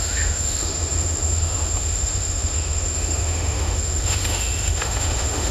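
Forest ambience: a steady high-pitched insect drone over a low rumble, with a few faint clicks and rustles about four seconds in.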